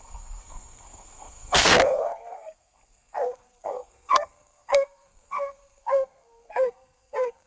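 A hunting dog barking steadily, eight barks about half a second apart, giving tongue on a wild boar. A loud short burst of noise comes about one and a half seconds in, before the barking.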